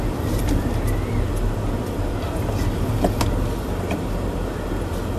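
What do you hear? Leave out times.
Car's engine and road rumble heard from inside the cabin while driving slowly, a steady low drone with a few faint scattered clicks.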